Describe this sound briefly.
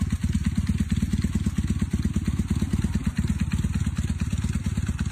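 Motorcycle engine idling with a steady, even beat of exhaust pulses.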